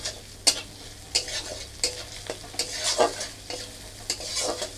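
Masala paste sizzling in oil in a metal kadai while a metal spatula stirs it, scraping and knocking against the pan about once a second. The spices are being fried down on low-to-medium heat until the oil separates from them.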